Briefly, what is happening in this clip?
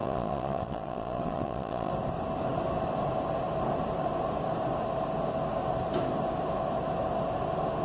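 A steady mechanical hum with a constant mid-pitched tone over a low rumbling noise, unchanging throughout.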